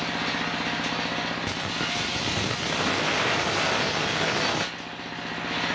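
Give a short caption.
Large engine-driven circular saw bench ripping coconut-palm (glugu) planks: several long stretches of loud cutting noise, broken by short spells where the blade runs free and the engine's steady hum comes through.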